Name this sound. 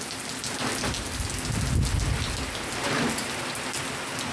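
rain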